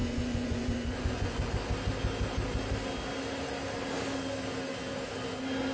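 Insulation blowing machine (Intec Force/2) running for dense-packing cellulose, with a rapid even pulsing of about five beats a second over a steady hum. The pulsing stops about three seconds in, leaving a steady blower hum and rush of air.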